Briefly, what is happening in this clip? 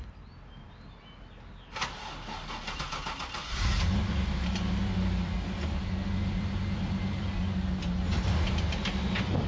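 1991 Chevrolet Camaro Z28's V8 being started.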